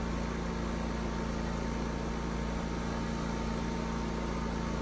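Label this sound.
lawn mower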